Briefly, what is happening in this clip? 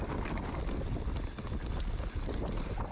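Wind buffeting the microphone of a mountain bike descending a steep, loose dirt trail, with tyres rolling over dirt and brash and the bike rattling and clattering over bumps.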